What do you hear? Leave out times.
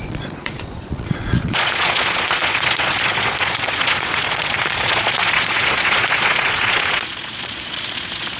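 Eggs, sausage and laverbread sizzling in a frying pan over a small wood-burning stove.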